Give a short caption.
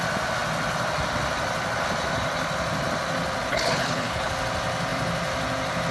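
Case 4490 four-wheel-drive tractor's six-cylinder turbo diesel engine running steadily as the tractor moves slowly across a field.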